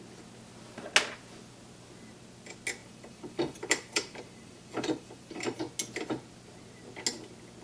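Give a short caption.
Irregular small metallic clicks and taps of hand assembly on a 3D printer's aluminium frame, as M4 screws and an Allen key are handled and turned.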